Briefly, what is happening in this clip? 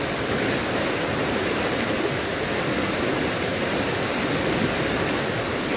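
Steady rush of a fast-flowing stream, with a single sharp click late on.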